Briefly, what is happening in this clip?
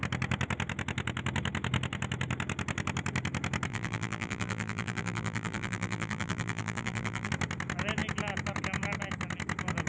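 Boat engine running steadily under way, a fast, even pulsing of engine strokes with a steady low drone.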